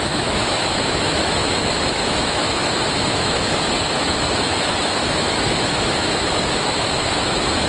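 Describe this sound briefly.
Steady rush of air and motor noise picked up by a GoPro mounted on a model plane in flight, with a constant high whine running through it.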